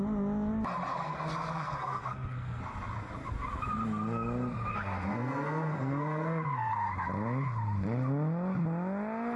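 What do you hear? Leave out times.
Classic Lada sedan's four-cylinder engine revving up and dropping back again and again as the car drifts, with tyres squealing and skidding on the concrete.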